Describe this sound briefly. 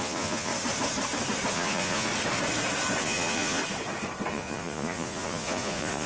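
Durango & Silverton narrow-gauge steam locomotives working hard as they pull a train away: a steady rhythm of exhaust chuffs with steam hiss.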